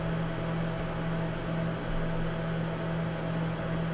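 A steady low hum with a constant hiss behind it, even throughout, with no distinct tool clicks or knocks.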